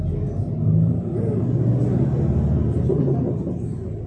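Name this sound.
bus engine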